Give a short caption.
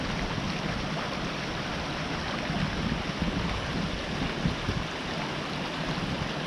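Small rocky brook babbling over stones in a steady rush of water.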